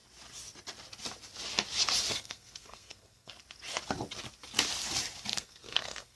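Packaging and paper rustling and crinkling in irregular bursts as items in a box are rummaged through by hand.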